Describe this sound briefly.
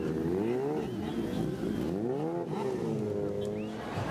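Several sport motorcycle engines revving over and over, their pitch sweeping up and falling back, often overlapping, with voices in the crowd underneath.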